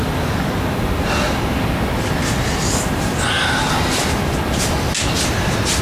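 A man's breathing over a steady low hiss: a couple of soft breathy exhales, the strongest about three seconds in, and a few sharp clicks near the end.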